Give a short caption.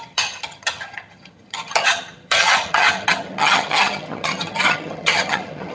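A metal spoon scraping and clinking against the bottom of a metal pot as it spreads melted ghee around.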